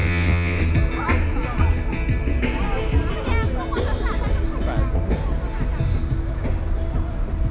Regional department store shopping mall, Traffic Sound, Street, with moving pedestrians, Binaural recording, Zoom H6+ Soundman OKM II